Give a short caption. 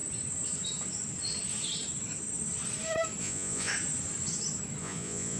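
White-breasted waterhen (ruak-ruak) calls.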